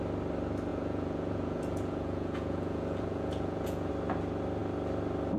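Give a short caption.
Air vacuum pump of a home-built PCB UV exposure box running with a steady hum.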